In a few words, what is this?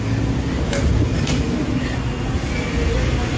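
traffic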